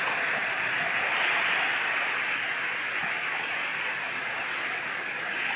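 Sea waves washing onto a shingle beach: a steady hiss of surf that swells about one and a half seconds in and then eases slightly.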